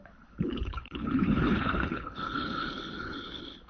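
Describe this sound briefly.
Muffled underwater water noise picked up through a diving camera's housing.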